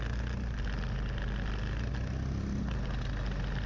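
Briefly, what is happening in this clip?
Briggs & Stratton LO206 four-stroke single-cylinder kart engine running at a fairly steady part throttle, heard from onboard the kart.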